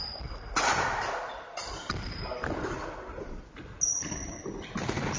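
Badminton rackets striking shuttlecocks: a string of sharp hits roughly a second apart, echoing in a large sports hall, with a few short high squeaks of shoes on the wooden court floor.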